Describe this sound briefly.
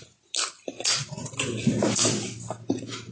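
A person chewing and lip-smacking while eating instant noodles and boiled pork fat, a run of short, irregular wet mouth sounds.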